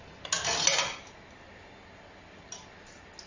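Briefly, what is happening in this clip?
A spoon clinking and knocking against a stainless steel cooking pot as a thick stew is stirred: scattered sharp clinks.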